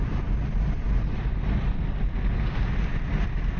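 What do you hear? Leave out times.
Steady road and engine noise inside a Kia Seltos SUV's cabin at highway speed: a low, even rumble of tyres and wind.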